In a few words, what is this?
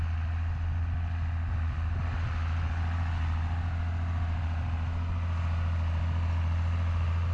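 tractor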